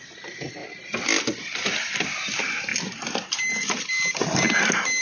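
Footsteps crunching and rustling through dry grass and straw, an irregular run of crackles that grows louder about half a second in.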